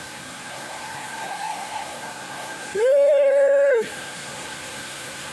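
Steady rushing of the Purandhara waterfall. Over it, a person's voice calls out in a wavering line, then about two and a half seconds in gives a loud held shout lasting about a second.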